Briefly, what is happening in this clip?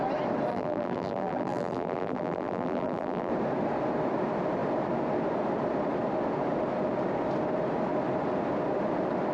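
Steady cabin noise of a Boeing 777-300ER airliner in cruise.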